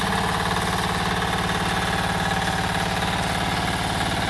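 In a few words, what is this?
walking tractor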